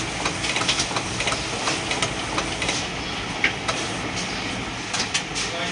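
Epson L8050 six-colour inkjet printer printing a photo: the print-head carriage shuttles back and forth over a steady motor hum, with frequent short clicks.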